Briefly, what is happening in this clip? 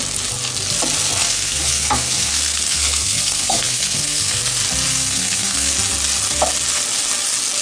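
Kkakdugi fried rice sizzling in a hot nonstick frying pan as it is stir-fried, with a few sharp clicks of the spatula against the pan.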